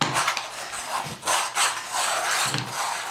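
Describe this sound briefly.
Small toy train pushed rapidly back and forth across a paint-covered canvas, its wheels rolling and scraping in quick, irregular strokes.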